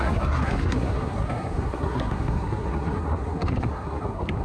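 Low rumble of a moving car heard from inside the cabin, fading steadily as the car slows.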